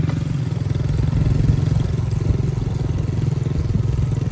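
Yamaha TT-R110's small air-cooled four-stroke single-cylinder engine running steadily as the dirt bike is ridden along.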